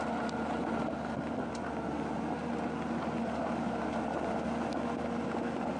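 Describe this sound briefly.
Valmet 840.3 forwarder's diesel engine running steadily with a whine while the machine pulls a full load of logs, fading as it drives away, with scattered light clicks and knocks.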